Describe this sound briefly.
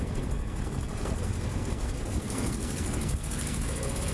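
Motorboat engine running steadily while the boat is under way, mixed with the rush of wind and water.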